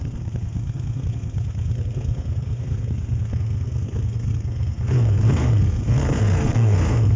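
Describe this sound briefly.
Yamaha XS1 650 parallel-twin engine, rephased to a 277-degree crank and fitted with a 750 big-bore kit, running on a stand through short cutoff exhaust pipes during its first runs after ignition timing. It runs steadily.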